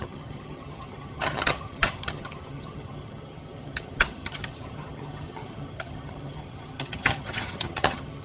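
Plastic wrapping of a block of cheese being handled: scattered sharp clicks and crinkles of fingers and long nails on the plastic, coming in two clusters, over a steady low hum.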